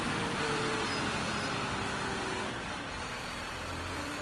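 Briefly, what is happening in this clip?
Hagie self-propelled sprayer's diesel engine running as the machine moves.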